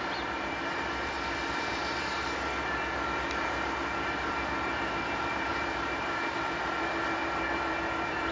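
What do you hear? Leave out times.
Union Pacific diesel freight locomotives approaching from a distance: a steady low engine drone with several steady whining tones over it.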